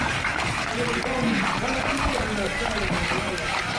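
Indistinct voices talking, with a few scattered light knocks.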